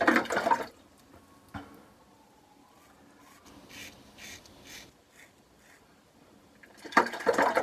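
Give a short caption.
Safety razor scraping through lathered stubble in short, faint strokes.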